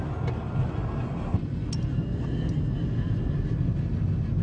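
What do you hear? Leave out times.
Steady road and engine rumble heard inside a moving car.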